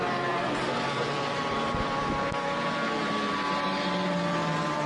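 Racing car engines running hard on a circuit, several engine notes at once, drifting slowly in pitch with one falling near the end. A single sharp click about two and a half seconds in.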